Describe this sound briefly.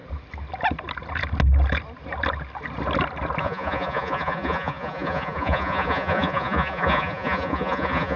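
Paddle strokes splashing and water washing along the hull of a Jackson Dynamic Duo whitewater kayak as it is paddled steadily, with irregular low thumps.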